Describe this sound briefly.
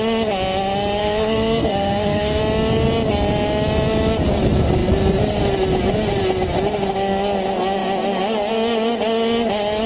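Racing kart engine heard from the driver's seat under hard running.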